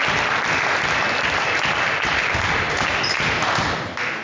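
Spectators clapping, dying away about four seconds in. Then a few sharp clicks of a table tennis ball on bats and table as the next rally starts.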